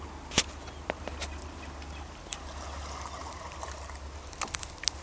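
Muffled handling noise of a phone sealed in a plastic waterproof pouch: a steady low rumble with scattered sharp clicks and crinkles.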